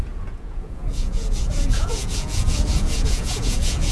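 A metal cooking pot scrubbed by hand, a fast, even scraping of about six strokes a second that starts about a second in.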